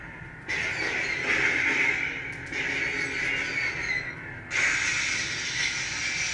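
Sabertrio CFX lightsaber playing effect sounds from its sound font through its built-in speaker: a harsh hissing, squealing sound starts suddenly about half a second in and fades after a couple of seconds, then starts suddenly again about four and a half seconds in and carries on, over the saber's lower steady hum.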